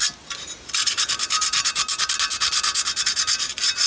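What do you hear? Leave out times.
Sandpaper rubbed briskly over the painted metal body of a clockwork O gauge locomotive, stripping the paint. It comes in several spells of quick, scratchy back-and-forth strokes with short pauses between them.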